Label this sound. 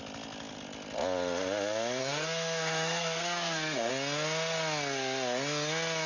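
chainsaw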